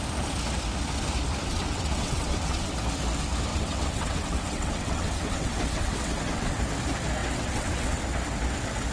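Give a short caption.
Steam traction engine driving a threshing machine by a long flat belt, threshing beans: the separator, belt and engine running steadily together as one dense, even machinery noise.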